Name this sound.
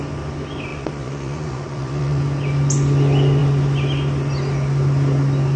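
birds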